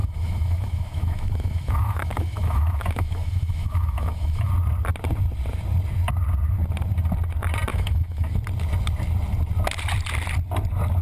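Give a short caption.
Wind buffeting a boat-mounted camera's microphone over water rushing and splashing along the hull of an RS800 sailing dinghy moving fast in strong wind.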